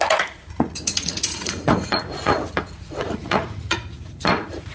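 Metal parts of a snake-grabber tool clinking and knocking as the handle is fitted onto the pole: about eight sharp, irregular clinks.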